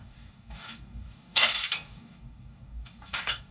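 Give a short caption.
Metal hand tools clinking and scraping against an engine's crankshaft pulley as a pulley holder and a socket on a long bar are fitted to undo the crank bolt. Scattered sharp clinks.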